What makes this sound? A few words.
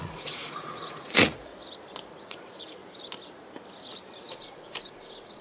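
car door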